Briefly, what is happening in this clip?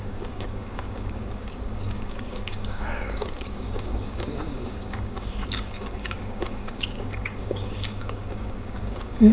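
A person chewing and biting fried fish and rice eaten by hand, with many scattered small clicks, over a steady low hum.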